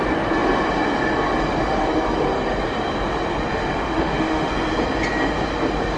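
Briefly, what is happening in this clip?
VIA Rail passenger train's stainless-steel cars rolling past, a steady rumble of wheels on rail with a thin, steady high ringing over it.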